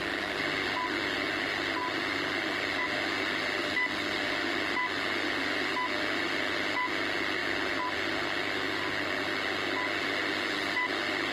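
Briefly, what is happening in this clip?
Shortwave time-signal broadcast on 15 MHz heard through a radio receiver.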